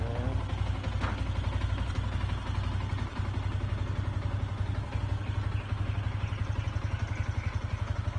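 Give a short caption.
Yamaha Sniper 150 motorcycle's single-cylinder four-stroke engine idling in neutral with a steady, even pulsing beat. The owner presents it as the bike's normal sound, though others claim it has a knock.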